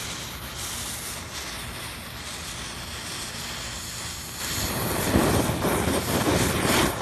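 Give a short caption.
Poker chip spinner firework lit on concrete.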